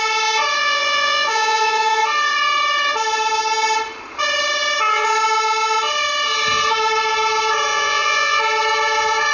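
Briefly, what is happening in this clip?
German fire engines' two-tone sirens (Martinshorn) alternating high and low.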